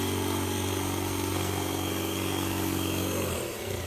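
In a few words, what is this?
jigsaw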